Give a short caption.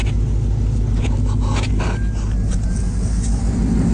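Pickup truck engines running steadily and low while a Chevrolet Silverado stuck in sand is pulled free on a tow strap.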